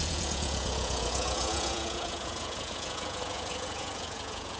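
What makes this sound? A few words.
car engine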